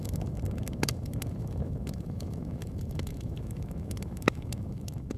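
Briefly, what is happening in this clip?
Wood fire burning in a fireplace: a steady low noise with scattered sharp crackles and pops.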